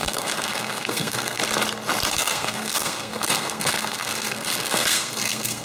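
Bubble wrap and a plastic bag of screws crinkling and rustling as they are unwrapped by hand. Several sharp clicks and crackles stand out, about one and a half to four and a half seconds in.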